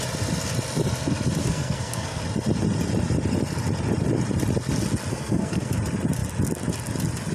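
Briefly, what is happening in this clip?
Continuous rumble of wind on the microphone and road noise while riding a bicycle, with traffic going by.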